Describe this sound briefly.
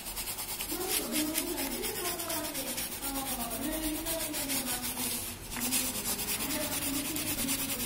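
Coloured pencil scratching on paper as it is rubbed back and forth to shade a drawing.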